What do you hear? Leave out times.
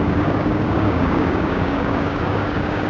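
Aprilia Tuono V4's V4 engine at speed, heard from an onboard camera under heavy wind noise on the microphone.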